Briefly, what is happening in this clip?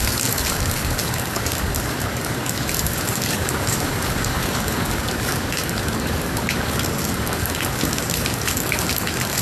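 Moderate rain falling steadily, with many close drops tapping and a few sharper drips.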